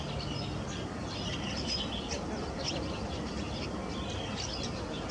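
Small birds chirping: many short, high calls overlapping throughout, over a steady low background noise.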